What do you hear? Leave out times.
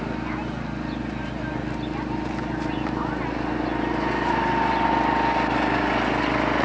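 A motor running steadily, with a constant hum that grows gradually louder.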